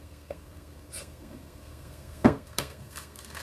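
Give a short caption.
Aerosol spray paint can hissing in a series of short bursts.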